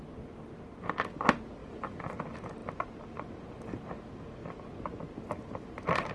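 Light clicks and taps from handling a bracelet of black lava stones and metal beads while tying knots in its thread. The clicks come scattered, with a busy cluster about a second in and another near the end.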